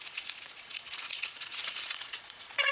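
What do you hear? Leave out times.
Pink anti-static bubble wrap and a plastic anti-static bag crinkling and tearing as a circuit board is unwrapped.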